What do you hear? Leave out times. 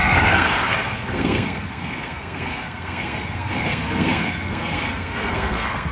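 Electric passenger train passing at speed on the adjacent track.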